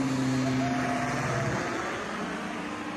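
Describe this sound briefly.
Powered paraglider's propeller engine running as it flies low overhead.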